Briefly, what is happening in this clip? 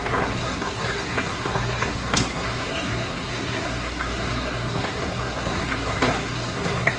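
Pastries shallow-frying in hot oil in a wok: a faint, steady sizzle with scattered crackles, and now and then a light click of metal tongs against the pan.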